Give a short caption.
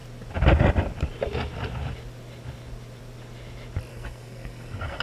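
Muffled water noise heard by a camera under water: a steady low hum.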